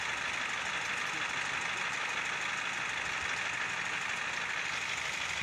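PROMARK 100 infrared road-marking heater running with a steady, even hiss while its heating head sits on a preformed thermoplastic marking to melt it onto the asphalt.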